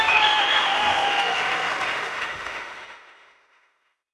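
Audience applauding, with a held high tone that wavers in pitch heard over it. The applause fades out after about three seconds.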